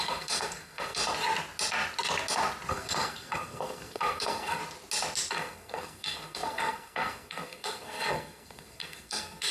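Wooden spatula stirring cashew nuts as they fry lightly in a little coconut oil in a stone-coated non-stick pan. It makes irregular scrapes and taps against the pan, several a second.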